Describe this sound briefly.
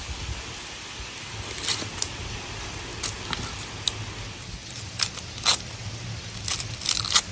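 Dry, papery onion skin crackling and tearing as it is peeled and scraped off a white onion with a small knife, in short irregular crinkles and scrapes.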